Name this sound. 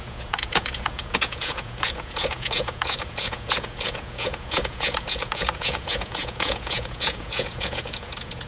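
ratchet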